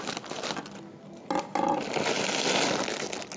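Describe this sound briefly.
Packaging crinkling and rustling as it is handled.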